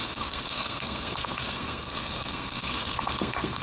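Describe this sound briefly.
Hot oil tempering in a small steel pan sizzling, with mustard seeds, cumin, curry leaves and dried red chillies in it; irregular small pops and crackles come throughout over a steady hiss.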